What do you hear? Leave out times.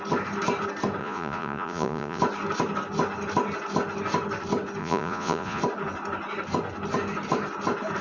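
Cleaver chopping lemongrass stalks on a thick round wooden chopping block.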